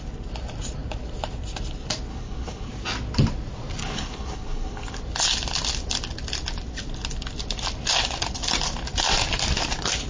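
Foil wrapper of a football trading-card pack being torn open and crinkled by hand: a run of crackling, rustling tears in the second half, loudest near the end. A few faint ticks come before it.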